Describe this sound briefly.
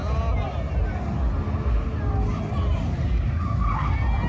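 Cars drifting and doing burnouts on asphalt: engines running hard at high revs over a steady rumble, with tires skidding and squealing.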